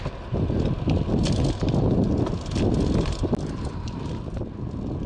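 Wind buffeting a chest-mounted GoPro's microphone as a road bike rolls along asphalt, with tyre noise under it. The rumble is gusty and settles a little near the end.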